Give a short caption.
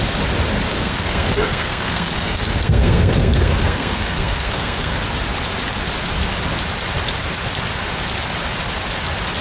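Steady rain falling and pattering on surfaces.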